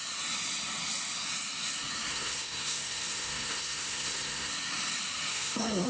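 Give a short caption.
C-130 Hercules turboprop engines running steadily, a loud even drone and hiss with a high whine.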